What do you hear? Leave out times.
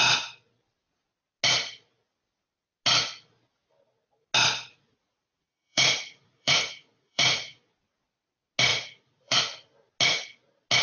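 Drumsticks striking a rubber practice pad, playing a bass drum part.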